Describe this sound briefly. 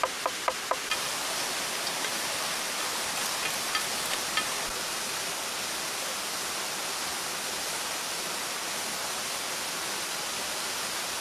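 Waterfall running with a steady rushing noise.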